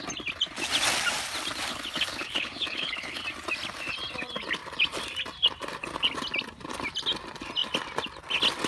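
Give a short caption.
A flock of young chickens chirping and clucking constantly in quick, overlapping calls as they feed.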